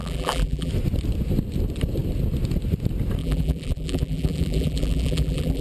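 Hurricane-force wind buffeting the microphone: a loud, gusting low rumble, with a few scattered sharp ticks.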